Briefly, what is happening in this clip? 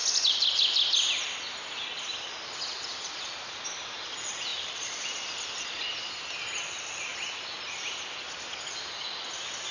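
Wild birds chirping and calling in a steady outdoor ambience.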